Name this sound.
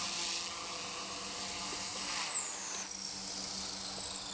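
RC helicopter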